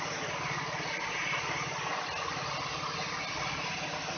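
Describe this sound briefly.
Coffee huller driven by a small petrol engine, running steadily while it hulls dry parchment coffee beans: a constant engine drone with an even hiss of beans and husks passing through the machine.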